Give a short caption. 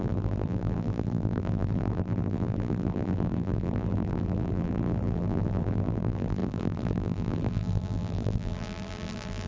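DJI Phantom FC40 quadcopter's electric motors and propellers running steadily in flight, heard from the camera slung beneath it as a constant pitched hum.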